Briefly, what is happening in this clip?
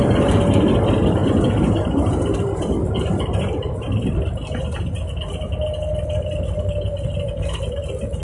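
Airliner landing rollout heard from inside the cabin: loud engine and runway rumble that dies away as the plane slows.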